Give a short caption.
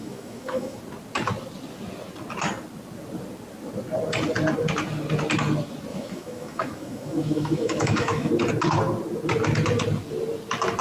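Typing on a computer keyboard.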